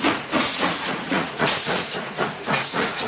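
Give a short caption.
Central Railroad of New Jersey 0-6-0 steam locomotive No. 113 working, its exhaust chuffing in a quick, even rhythm over a constant hiss of steam.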